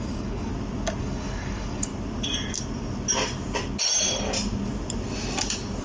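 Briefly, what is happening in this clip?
Scattered small clicks and metallic taps from a Seiko 5's stainless steel link bracelet and case being handled on a workbench, a handful of them louder, over a low steady hum.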